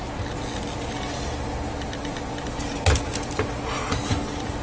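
Plastic Lego Technic parts clicking and knocking as the model is handled and turned over, with one sharp knock about three seconds in and a few lighter clicks after it, over a steady low hum.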